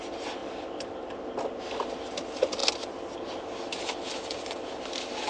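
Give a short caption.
Steady even hum inside a car, with scattered light ticks and crackles over it.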